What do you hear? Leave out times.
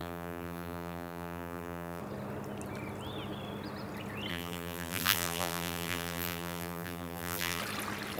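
Birds chirping over a steady low ambience.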